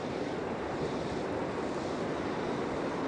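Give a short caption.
Steady rushing outdoor noise, like moving water or wind on the microphone.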